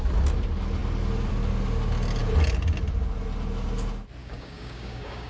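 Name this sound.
diesel engine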